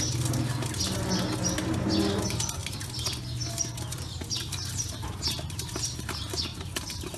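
Pekin ducklings peeping and pecking feed in a metal bowl, with many quick clicks of bills on the metal, over a low steady hum.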